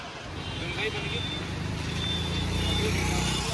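Low rumble of a road vehicle running, growing louder about half a second in, with faint voices underneath.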